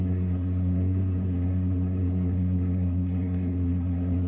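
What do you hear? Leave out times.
Scania truck's diesel engine running steadily under way, heard from inside the cab.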